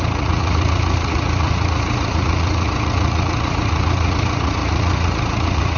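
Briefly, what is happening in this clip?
Engine of a JLG 400S telescopic boom lift running steadily with a low, even hum.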